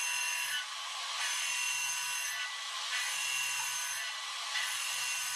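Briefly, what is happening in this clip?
CNC milling machine's end mill cutting the blades of a metal turbine disk.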